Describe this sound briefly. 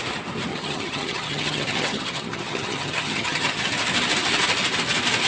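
Gram flour (besan) poured from a bag onto chopped potatoes in a steel bowl.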